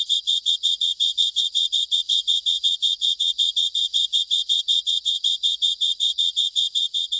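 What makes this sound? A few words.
katydid and cricket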